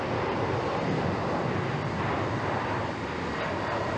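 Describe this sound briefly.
Boeing 767-300ER's twin jet engines at takeoff thrust as the airliner rolls down the runway and lifts off: a steady, dense rush with a faint high whine over it.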